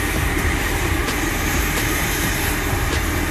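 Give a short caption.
JCB single-drum road roller running as it rolls slowly over loose dirt road base: a steady, loud, deep rumble of its diesel engine and drum, with faint scattered ticks.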